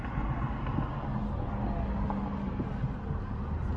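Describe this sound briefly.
Steady low rumble of a car driving slowly, heard from inside the cabin, with faint voices in the background.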